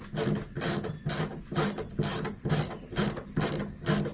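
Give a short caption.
Ratcheting screwdriver backing a long screw out of a door hinge.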